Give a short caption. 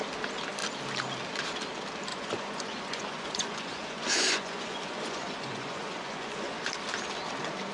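Steady hiss of light rain.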